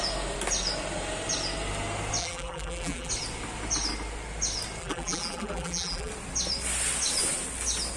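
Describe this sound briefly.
A small bird calling over and over.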